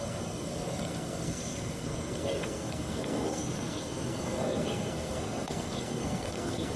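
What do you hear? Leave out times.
Wild turkeys giving soft, short, high peeps that repeat irregularly, over a faint steady high hum.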